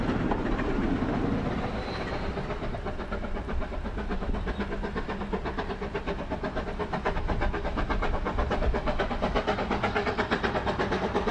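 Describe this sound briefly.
Narrow-gauge steam train's coaches rumbling and clattering past on the rails.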